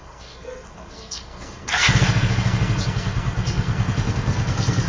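Motorcycle engine, faint at first, comes in loud about two seconds in and runs steadily with an even pulsing beat.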